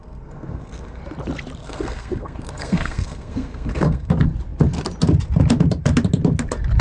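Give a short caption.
Steady wind and water noise.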